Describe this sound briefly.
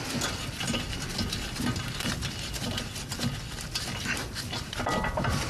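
Irregular metallic clicks and clinks of a 7 mm hex key working the guide pin bolts of a VW Tiguan front brake caliper, with the caliper knocking as it is handled.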